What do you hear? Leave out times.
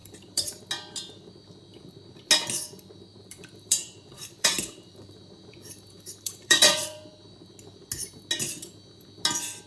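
Metal fork and spoon clinking and scraping against the inside of a stainless steel pot while cooked chicken breast is shredded in broth: irregular sharp clinks, each with a short ring.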